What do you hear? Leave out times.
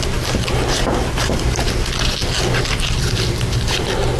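String being wound around paper towel packed on a duck skin's leg, making soft rustles and light ticks from handling, over a steady low hum.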